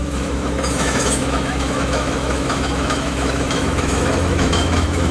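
Komatsu PC30-3 mini excavator's three-cylinder Komatsu diesel engine running steadily. From about half a second in, louder mechanical and hydraulic noise joins as the machine is worked.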